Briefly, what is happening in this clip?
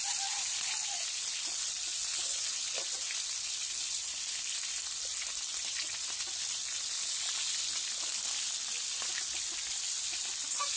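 Whole fish sizzling steadily in hot oil in a wide metal wok, with now and then a click of the metal slotted spoon against the pan as the fish are turned.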